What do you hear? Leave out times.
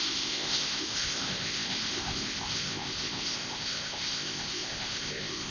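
Onions frying in oil in a large steel wok on a gas burner: a steady sizzle that holds even throughout.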